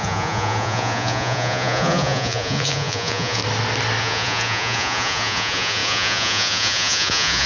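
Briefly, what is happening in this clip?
Outdoor street ambience with traffic passing.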